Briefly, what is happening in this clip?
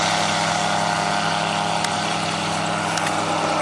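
Engine and pusher propeller of an ELA-07 gyroplane in flight, a steady drone.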